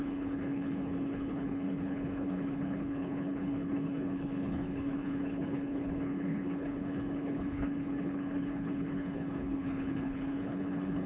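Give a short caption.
Farm tractor's diesel engine running at a steady speed, a constant drone with one strong steady tone.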